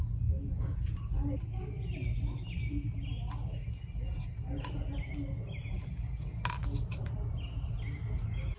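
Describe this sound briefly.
Outdoor ambience: birds chirping over and over above a low steady rumble.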